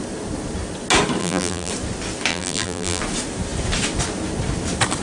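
Hot bacon grease crackling in a square nonstick pan, with scattered light pops. One sharp knock comes a little over half a second in.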